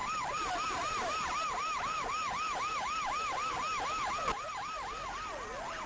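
Police car siren on a fast yelp, sweeping up and down about three and a half times a second. About four and a half seconds in there is a sharp click, after which the siren is quieter and slower wails overlap.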